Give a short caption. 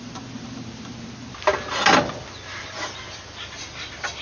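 Scattered knocks, clunks and scrapes of hand tools and lumber being handled and marked.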